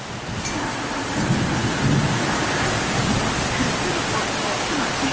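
Heavy rain pouring steadily onto a palm-thatched roof and a wooden dock, with a low rumble of thunder swelling about a second in.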